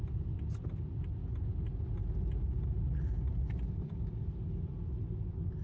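Steady low rumble of engine and tyres heard from inside a BMW 3 Series (E90) saloon driving on a wet road.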